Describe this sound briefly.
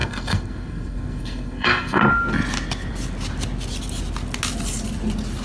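Tableware clinking and knocking on a dinner table: a few separate sharp clinks.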